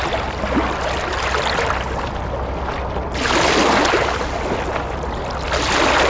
Namur, Belgique - The barge
A barge is passing on the Meuse river. This makes a lot of waves.